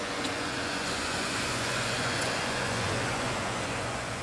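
Compact sedan driving slowly past close by, its engine's low hum growing louder and peaking about three seconds in.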